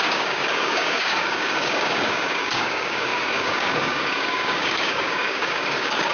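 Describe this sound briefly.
Scorpion ASL automated side-loader garbage truck working: its engine runs steadily under scattered metallic clunks and knocks as the arm grabs, lifts and empties carts into the hopper.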